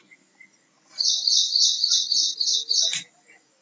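A small bird chirping in a quick, even run of high notes, about four a second, starting about a second in and lasting about two seconds.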